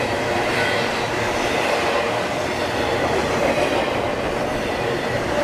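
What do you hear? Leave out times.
Norfolk Southern freight train.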